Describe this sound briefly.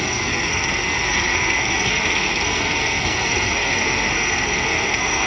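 Steady outdoor ambience.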